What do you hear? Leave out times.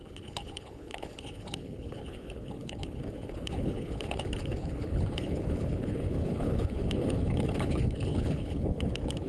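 Mountain bike riding down a dirt singletrack: sharp knocks and rattles of the bike over bumps.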